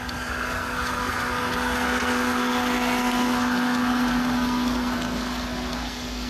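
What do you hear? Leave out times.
Piko G-scale model diesel locomotive passing with its sound module playing a steady diesel engine hum, along with the rolling noise of the loco and coach wheels on the rails.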